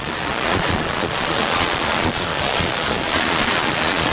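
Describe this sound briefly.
Wind buffeting the microphone over the rushing of sea water along the hull of a moving cruise ship, a loud steady roar of noise.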